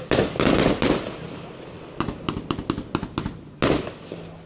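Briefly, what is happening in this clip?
A 156-shot consumer fireworks cake (0.8–1.2 inch calibre) firing in sequence.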